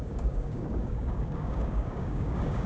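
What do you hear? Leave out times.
Wind buffeting the microphone over the low, steady rumble of a Backfire Ranger X2 all-terrain electric skateboard riding along.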